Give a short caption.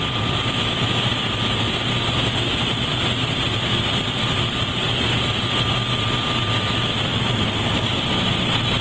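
Sump pumps running in a sump pit with water churning below them: a loud, steady mechanical drone and rush of water, with a low hum and a thin, steady high whine over it.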